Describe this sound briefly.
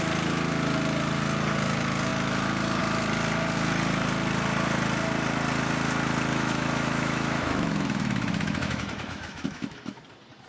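A small petrol engine running loud and steady at one speed.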